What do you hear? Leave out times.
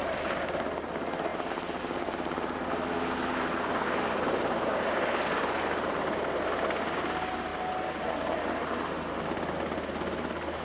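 UH-60J rescue helicopter running steadily, its twin turboshaft engines and rotor making a loud, continuous noise.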